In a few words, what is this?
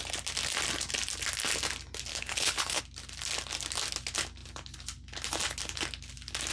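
plastic bag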